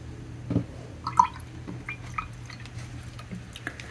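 Paintbrush rinsed in a glass jar of water: a soft knock, then a few faint clinks against the glass and small watery sounds, and the brush is dabbed on a paper towel near the end.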